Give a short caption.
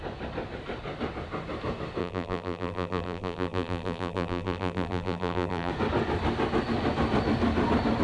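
Lambton tank no.29, an 0-6-2 steam tank locomotive, working a train past at close range, with clicks from the wheels on the track.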